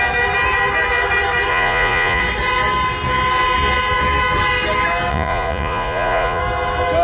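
Many car horns honking together in a road tunnel: several horns held down steadily at different pitches, with short separate toots from other cars in the last few seconds.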